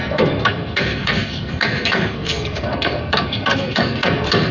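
Hammer blows on metal parts of a car's rear suspension, quick sharp strikes about three to four a second, unevenly spaced, each with a short ring: knocking a part loose while stripping the suspension.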